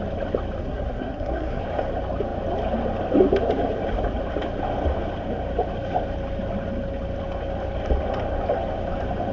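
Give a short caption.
Muffled underwater noise in a swimming pool: a continuous rushing and gurgling of water stirred by swimmers kicking overhead, with a faint steady hum.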